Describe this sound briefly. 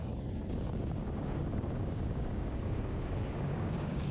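Twin-engine Sea Ray 400 Sundancer cruiser running at speed: a steady low engine drone under the rush of wake, spray and wind.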